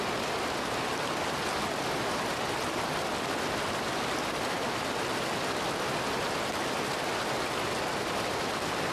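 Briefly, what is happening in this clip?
Steady rain falling, an even hiss that neither swells nor fades, with no single drops or thunder standing out.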